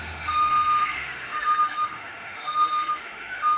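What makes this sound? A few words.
reversing alarm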